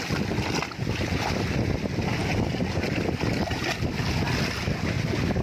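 Wind buffeting the microphone over the wash of shallow sea water, with a few splashes from a swimmer's arm strokes.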